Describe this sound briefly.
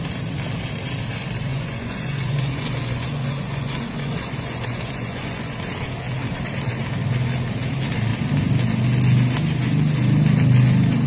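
Shielded metal arc (stick) welding arc crackling and sizzling steadily as the electrode runs a bead along a butt joint, with a low hum underneath.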